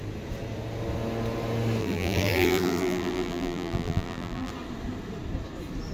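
A motor vehicle's engine passing close by, growing loudest about two seconds in and then fading, over street background noise.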